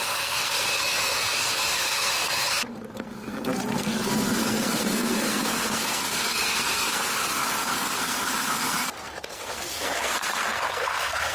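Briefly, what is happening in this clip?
Water from an irrigation zone valve pouring in a steady stream into a plastic bucket for a flow test.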